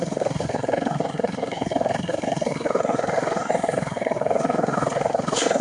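A small engine running steadily, with a fast, even pulse. A short high-pitched sound cuts in near the end.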